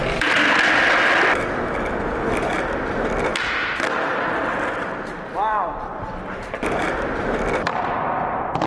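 Skateboard wheels rolling on a smooth concrete floor with a steady rumble, broken by several sharp clacks of the board hitting the ground during flatground trick attempts, mostly in the second half.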